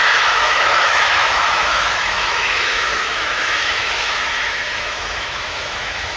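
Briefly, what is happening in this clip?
Boeing 767-200ER's twin jet engines running at low thrust as the airliner taxis on the runway.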